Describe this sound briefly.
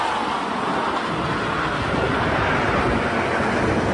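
Wind buffeting the microphone over breaking surf: a steady, loud rushing noise.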